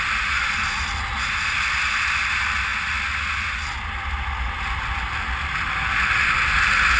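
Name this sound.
wind noise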